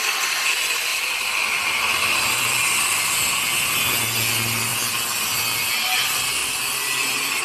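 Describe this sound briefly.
Angle grinder cutting into the old exhaust under an Opel Manta, running steadily with its pitch shifting as it bites into the metal.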